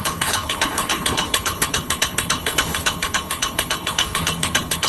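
An automotive relay clicking on and off in a rapid, even rhythm, roughly ten clicks a second, as it pulses a 21-watt bulb filament.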